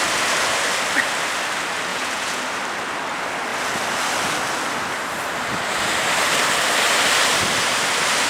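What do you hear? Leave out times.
Sea surf breaking and washing up a concrete slipway, with wind buffeting the microphone.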